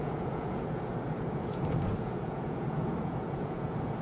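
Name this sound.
car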